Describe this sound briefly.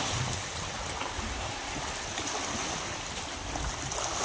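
Steady rush of sea water and small waves, with no words over it.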